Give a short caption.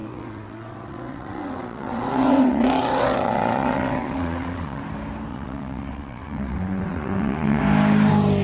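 Sports car and supercar engines revving and accelerating past one after another.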